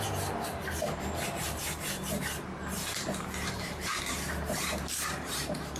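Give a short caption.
Pencil rubbed along the edge of a polystyrene foam pizza-tray sheet, a series of faint scratchy strokes, pressing the foam edge flat into a rounded wing leading edge.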